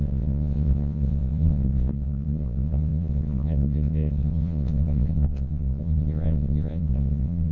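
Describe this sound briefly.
Bass boat's electric trolling motor humming steadily, its pitch stepping to a new level a few times as the speed changes, with low wind rumble on the microphone.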